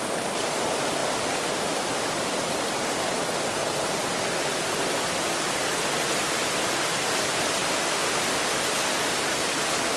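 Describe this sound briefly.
Fast-flowing stream rushing steadily, its white water churning around a turning Archimedes screw.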